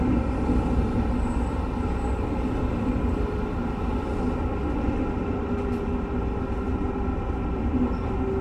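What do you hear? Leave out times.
JR West 221 series electric train running along the line, a steady rumble with a whine that slowly drops in pitch.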